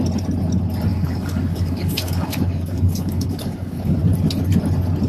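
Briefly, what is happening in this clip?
Car engine running with a steady low hum, heard from inside the cabin.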